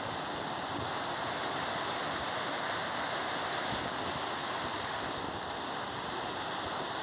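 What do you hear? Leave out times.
Steady, even rush of running water, unbroken throughout.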